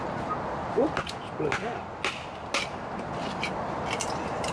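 A fire starter struck over tinder between two split logs to light a fire: four sharp strikes about half a second apart, then a few fainter ones near the end.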